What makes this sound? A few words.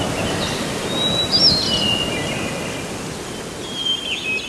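birds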